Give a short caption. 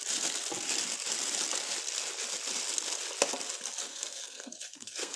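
Clear plastic packaging bag crinkling as hands work it off a plastic blender jar.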